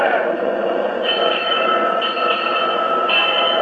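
Vintage RCA Victor 45X1 tube radio playing the opening of an old-time radio drama through its speaker: a tone slides down in pitch at the start, then a steady held tone, with a higher tone sounding three times over it.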